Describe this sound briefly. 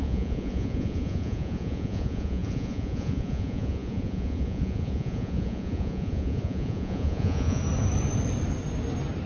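Cabin noise of an Alstom MOVIA R151 metro train running on the East-West Line and drawing into a station.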